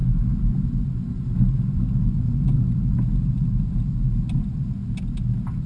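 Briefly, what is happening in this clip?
Car driving, heard from inside the cabin.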